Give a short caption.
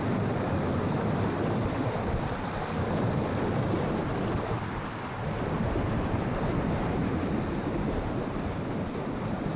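River rapids rushing over ledge rock close by.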